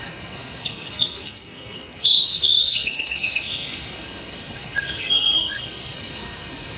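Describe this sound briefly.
Birds chirping and calling in a jungle ambience.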